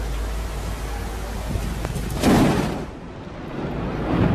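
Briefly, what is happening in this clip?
Steady hiss of rain and wind with a low rumble.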